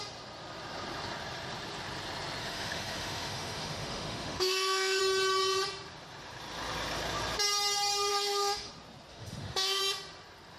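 Truck horn giving several blasts on one steady note: the tail of one at the start, then one of about a second and a half, one of about a second, and a short toot near the end. Vehicle engine and road noise runs between the blasts.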